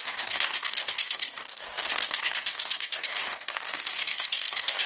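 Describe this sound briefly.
LEGO Great Ball Contraption module running: plastic Technic gears and lift mechanism clattering in rapid clicking.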